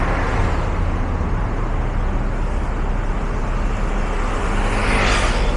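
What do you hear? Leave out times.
City road traffic.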